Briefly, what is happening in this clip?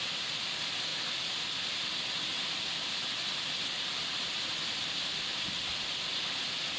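Stream rushing over boulders in shallow white-water rapids: a steady, even rush of water with a bright hiss.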